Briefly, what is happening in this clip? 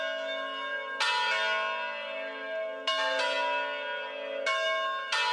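Three church bells, a 1945 Angelo Bianchi peal in A, rung "a distesa": swinging in full on their wheels.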